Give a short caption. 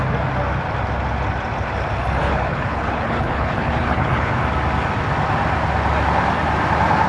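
KrAZ-255 6x6 truck's YaMZ-238 V8 diesel running under load while driving off-road.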